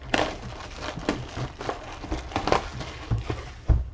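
Trading cards and cardboard card-box packaging handled by hand: scattered small clicks, taps and rustles of cards being shuffled and slid. Near the end come a couple of soft thumps as the box is handled on the table.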